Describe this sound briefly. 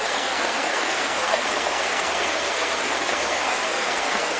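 Steady, soft sound of running water, like a small stream, unchanging throughout.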